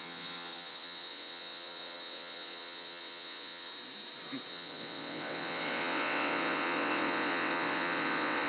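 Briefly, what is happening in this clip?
Industrial machine tool working a large metal ring, with a steady high whine throughout.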